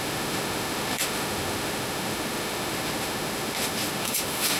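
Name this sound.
sticker paper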